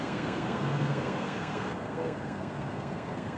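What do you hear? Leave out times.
Steady vehicle noise: idling engines and street traffic, with a low hum that comes and goes.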